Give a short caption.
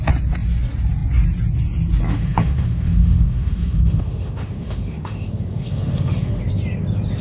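A flock of ducklings peeping: many short, high cheeping calls overlapping one another, over a steady low rumble.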